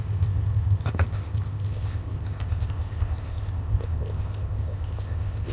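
English bulldog puppy mouthing and chewing on a person's finger, with small clicks and scuffs scattered throughout, over a steady low hum.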